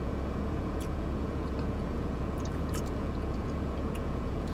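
Steady low hum of a car cabin, with a few faint light clicks.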